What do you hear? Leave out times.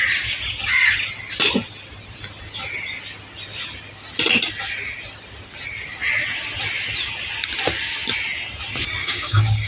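A table knife spreading ketchup across slices of white bread makes a soft rasping scrape that comes and goes.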